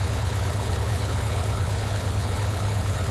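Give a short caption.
Supercharged 6.2-litre V8 of a 2010 Camaro SS, with a Magnuson TVS2300 supercharger and long-tube headers without catalytic converters, idling steadily with a deep low hum.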